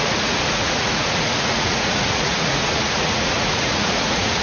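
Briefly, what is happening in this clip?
A river in full flood rushing over rapids and a waterfall: a loud, steady rush of white water.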